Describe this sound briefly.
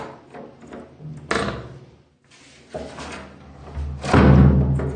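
Cylindrical knob lock being turned by hand, its knob and latch mechanism giving several short metallic clicks and rattles.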